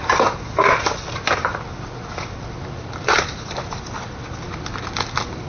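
Small cardboard accessory box being handled and opened, with scattered light clicks, scrapes and rustles of packaging, the clearest about a second in and again after about three seconds.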